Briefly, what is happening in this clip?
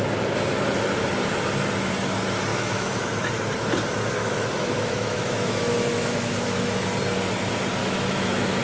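Hitachi ZX-210 long-reach excavator's diesel engine running steadily under working load.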